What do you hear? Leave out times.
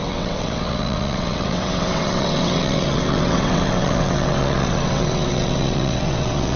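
International Harvester 3322 (Lawn-Boy built) two-stroke push mower engine running steadily at normal mowing speed while it is pushed across grass.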